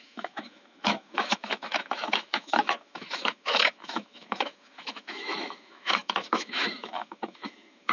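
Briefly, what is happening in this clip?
Gloved hands handling and fitting the perforated sheet-metal cover of a Betamax power supply: irregular light clicks, taps and short scrapes of metal parts being worked into place.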